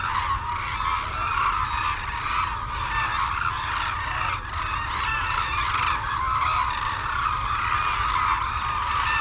Sho, Izumi, Kagoshima Prefecture, Japan - Crane soundscape ...
Arasaki Crane Centre ... calls and flight calls from white naped cranes and hooded cranes ... Telinga ProDAT 5 to Sony Minidisk ... wheezing whistles from young birds ...